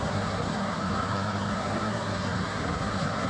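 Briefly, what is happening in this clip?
John Deere S790 combine harvester running under load while harvesting wheat.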